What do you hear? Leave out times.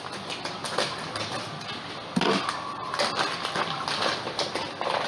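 Clear plastic fish-shipping bag crinkling and rustling as hands handle it.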